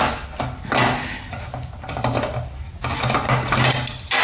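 Pipe wrench clinking and scraping on a pressed-in fitting as it is twisted and pulled out of an aluminium water pump housing, in a few separate metallic knocks and rasps. A louder metallic clank comes near the end.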